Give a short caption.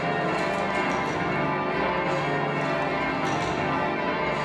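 Bath Abbey's church bells rung in changes by a team pulling the ropes: a continuous, evenly paced run of overlapping bell strikes, each bell ringing on into the next.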